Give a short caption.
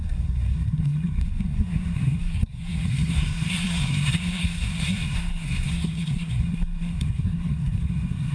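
Mitsubishi Lancer Evolution's turbocharged four-cylinder engine pulling hard through an autocross run.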